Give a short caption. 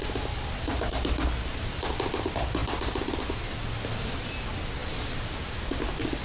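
Typing on a computer keyboard: irregular keystrokes and short runs of keys.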